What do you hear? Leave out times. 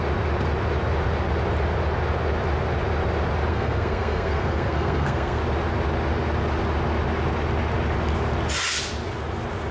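A MARC MP36PH-3C diesel locomotive running steadily at the station: a constant low drone under a noisy rush.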